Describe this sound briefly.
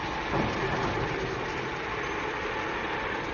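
Plastic pipe belling machine running.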